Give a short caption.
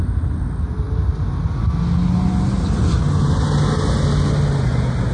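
EMD SD70ACe diesel-electric locomotive engine rumbling steadily as the train approaches slowly.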